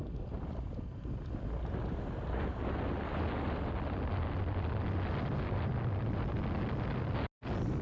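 Steady wind rush on the microphone of a moving motor scooter, with the scooter's running noise underneath. The sound cuts out completely for a split second near the end.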